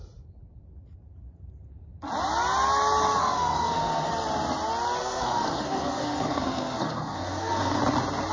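Homelite 14-inch 9-amp corded electric chainsaw starting suddenly about two seconds in and cutting into a fallen locust limb. Its motor whine rises and dips again and again as the chain bites into the wood.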